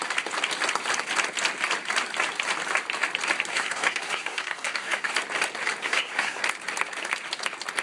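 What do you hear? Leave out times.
A large audience applauding: dense, steady clapping from many hands that keeps going without a break.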